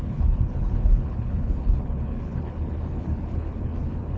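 Low, steady rumble of a car's engine and tyres heard inside the cabin through a dashcam microphone, while the car picks up speed on an open road.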